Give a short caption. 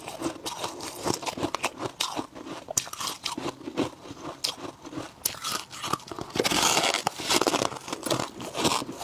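Close-miked biting and chewing of freezer frost: dense, squeaky crunching throughout.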